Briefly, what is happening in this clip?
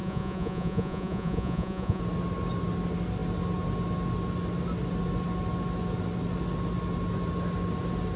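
Cabin noise of a Boeing 717-200 on approach, heard from a seat beside its rear-mounted Rolls-Royce BR715 turbofan.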